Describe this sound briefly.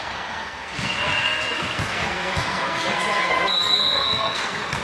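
Volleyball gym ambience: repeated ball thumps and indistinct players' voices and calls.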